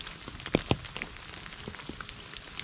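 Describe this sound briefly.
Rain falling on a puddle and wet leaves: a steady patter with sharp individual drops splashing.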